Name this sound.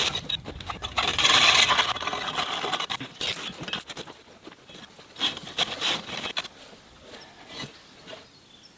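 ice scraping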